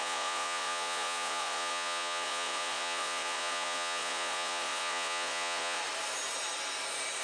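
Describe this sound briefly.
Milling machine cutter taking a light skimming cut across a sheet of Garolite LE phenolic laminate: a steady rasping hiss of the cutter through the fibrous material.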